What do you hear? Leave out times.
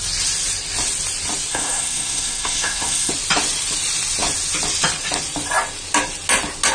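Chopped onions, curry leaves and ginger-garlic paste sizzling in hot oil in a metal pan while a steel spoon stirs and scrapes through them, clinking against the pan.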